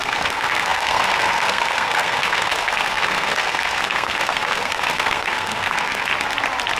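Crowd applauding: a dense patter of many hands clapping with sharp individual claps through it. It starts suddenly and cuts off abruptly near the end.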